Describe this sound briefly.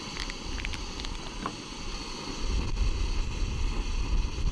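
Canister backpacking stove burning under a small frying pan, a steady hiss with food frying in the pan, in several short cuts.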